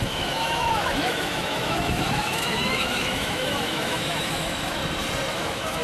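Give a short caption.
Children's battery-powered ride-on toy jeeps driving, their small electric motors whining, under a steady background of indistinct children's and adults' voices.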